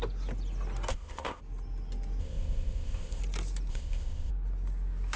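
BMW X5 E53's V8 engine idling steadily. Over it come rattling knocks about half a second in and a sharp click near the end, as the cargo-area floor and trim panels are handled.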